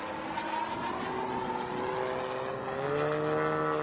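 A giant CAP-232 model aerobatic plane's 3W 684 two-stroke petrol engine and propeller running in flight. The drone climbs in pitch and grows louder through the middle, then holds high and strong near the end.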